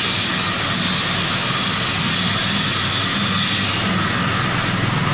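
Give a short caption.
Airbus H145 rescue helicopter running on the ground ahead of take-off.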